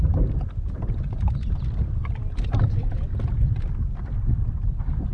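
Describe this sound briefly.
Wind rumbling on the microphone over water lapping against a plastic fishing kayak's hull, with scattered knocks and clicks.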